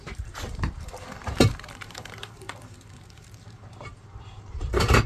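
Hollow clay bricks being handled and set on a masonry wall: scattered knocks and scrapes, a sharp knock about a second in and a louder scraping knock near the end.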